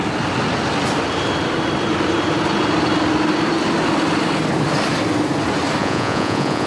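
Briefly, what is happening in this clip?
Diesel engines of modern farm tractors (New Holland and John Deere) running steadily as they drive past one after another.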